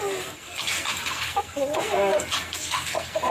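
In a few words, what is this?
rooster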